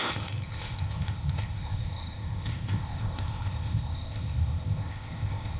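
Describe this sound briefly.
Evening insect chorus of crickets.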